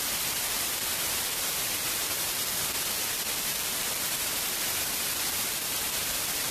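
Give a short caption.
Loud, steady static-like hiss, unchanging and brightest in the treble, with no rhythm or distinct events.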